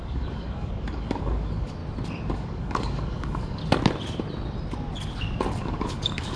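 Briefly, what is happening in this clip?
Tennis rally: sharp pops of tennis balls struck by rackets and bouncing on the hard court.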